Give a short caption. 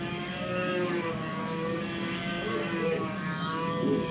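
A control-line stunt model's two-stroke glow engine, a Fox .35, running faint and steady. Its pitch rises and falls over and over as the plane circles on its lines.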